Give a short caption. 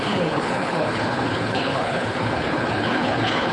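Gas welding torch flame hissing steadily as filler rod is melted onto a steel plate.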